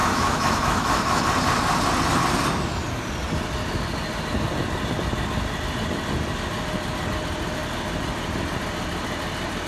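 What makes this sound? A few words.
tractor engine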